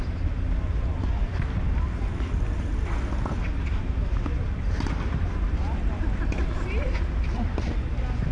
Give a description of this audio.
Köln, Gleisdreieck, rail triangle, field ambience, sound of tennis and soccer trainings, trains passing-by, (Sony PCM D50, Primo EM172)